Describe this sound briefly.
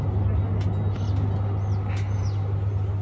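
Ride aboard an electric train: a steady low hum.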